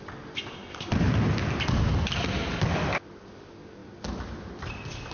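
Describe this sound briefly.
Table tennis rally: sharp clicks of the ball off the rackets and the table, with short shoe squeaks on the court floor.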